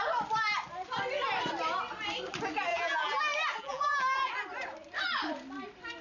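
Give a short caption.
A group of children shouting and chattering over one another, many high-pitched voices at once with no single voice standing out.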